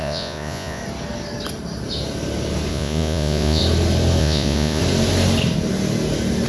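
A low engine rumble that swells louder around the middle, with birds chirping and a few sharp clicks.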